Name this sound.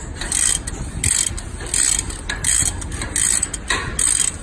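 ratchet wrench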